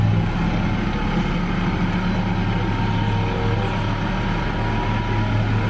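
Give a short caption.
Light dump truck's engine running steadily while the hydraulic hoist raises the bed and tips out a load of soil.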